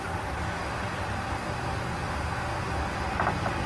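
A steady low hum of room noise, with a few soft clicks near the end as a peeled boiled egg is set into a glass lunch container.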